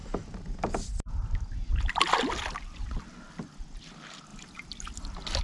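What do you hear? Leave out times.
Hooked bass thrashing and splashing at the surface beside a kayak while being played to the net: several short bursts of splashing, with water sloshing against the hull.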